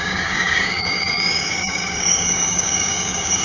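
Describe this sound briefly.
Metal lathe running while an 8 mm twist drill, its outer corner stoned to a radius, opens up a 7.6 mm pilot hole.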